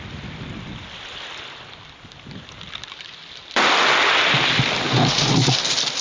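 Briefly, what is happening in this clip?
Waves washing on a shingle beach.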